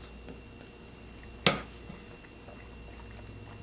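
A person quietly chewing a mouthful of soft cooked pasta shells in cheese sauce, with one sharp click a little under two seconds in.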